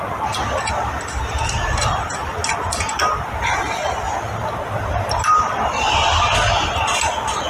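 Sparse light metallic clicks and clinks of pulley bolts being started by hand in a water pump pulley. There are a few single ticks, and the sharpest is a short ringing clink near five and a half seconds in.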